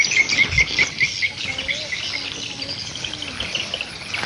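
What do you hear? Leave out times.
Insects and small birds chirping outdoors.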